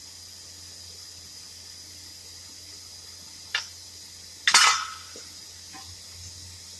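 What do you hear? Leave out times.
Metal clanking as tools and parts are handled.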